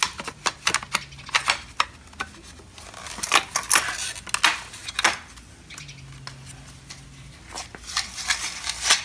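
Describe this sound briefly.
Hard plastic parts of a Speed-Tie assembly clicking and knocking as they are handled and pressed together, in irregular sharp clicks, some louder than others.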